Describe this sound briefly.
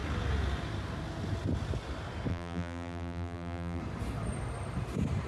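Road traffic.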